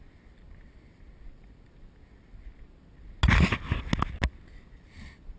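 Action camera being jostled: a brief rough rustle lasting about a second, with three sharp knocks at its end, over faint outdoor background.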